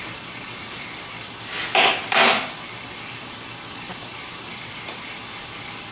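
Two quick knocks of a knife against a cutting board, about half a second apart, as an avocado is cut in half. A faint tick follows later.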